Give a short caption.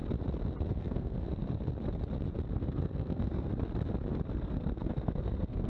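Wind rushing over the microphone of a camera on a BMW R1200GS riding at cruising speed, a steady low rush mixed with engine and road noise.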